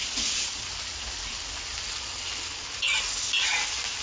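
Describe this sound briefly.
Chives, tau kwa and dried shrimp sizzling in a hot wok while a metal spatula scrapes and knocks against it, stirring the food and scooping it out.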